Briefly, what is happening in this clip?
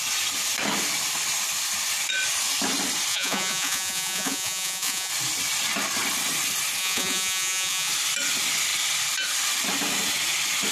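Chicken masala sizzling and frying in a metal pot while chunks of potato and peas are stirred in with a metal spoon. The spoon scrapes and clinks against the pot now and then over a steady sizzle.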